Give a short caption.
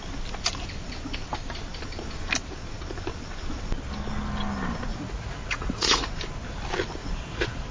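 Close-up eating sounds: a man chewing barbecued pork ribs, with many short wet clicks, smacks and crunches, over a steady low rumble.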